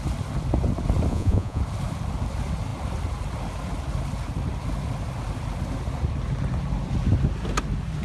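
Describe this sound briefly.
Wind buffeting a phone's microphone on a boat at sea, over a steady low rumble and water noise.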